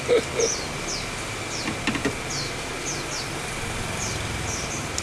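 Street ambience at a sidewalk eatery: a steady low traffic rumble, a bird chirping repeatedly in short, high, falling chirps every half second or so, and a few light clicks of chopsticks and spoons against bowls.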